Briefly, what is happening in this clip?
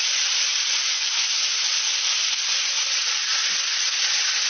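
Cubes of beef sizzling steadily as they brown in hot bacon grease in a stainless steel sauté pan.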